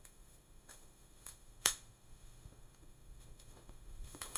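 A large hardcover photobook and its cardboard box being handled: scattered light taps and paper scrapes, one sharper click about two seconds in, and rustling that builds near the end.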